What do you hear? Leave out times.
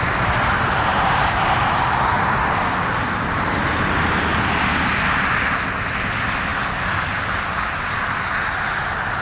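Airbus A320 jet engines at climb thrust just after takeoff, heard from below as the airliner climbs away.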